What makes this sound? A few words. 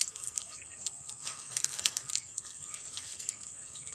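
rustling leaves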